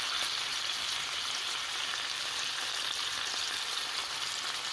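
Meat rolls frying in oil in a stone-coated nonstick frying pan: a steady sizzle with many small crackles.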